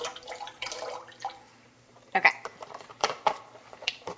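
Beef stock pouring from a carton into a stainless steel saucepan, a splashing liquid sound that fades out over about two seconds. A few sharp light knocks follow in the second half as the carton is handled over the pot.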